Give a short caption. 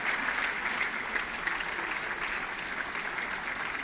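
Audience applauding steadily.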